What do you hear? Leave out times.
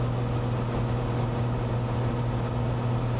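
Single-engine Cessna 182's piston engine and propeller running steadily in flight, heard inside the cabin as a constant low drone.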